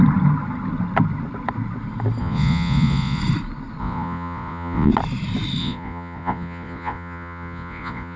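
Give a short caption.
Underwater scuba breathing heard through the camera housing.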